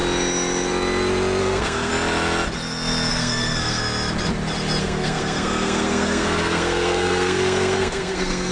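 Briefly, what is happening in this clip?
Cadillac CTS-V.R race car's engine heard from inside the cockpit, accelerating hard and rising in pitch through the gears, with three short dips at the upshifts.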